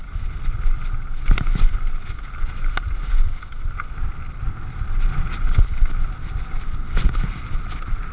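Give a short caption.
Downhill mountain bike riding down a dirt-and-gravel trail: tyres rumbling over the rough surface, wind buffeting the microphone, and frequent rattles and knocks from the bike.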